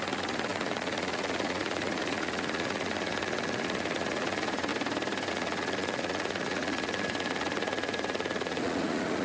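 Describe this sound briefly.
Steady whirring noise of aircraft rotors overhead.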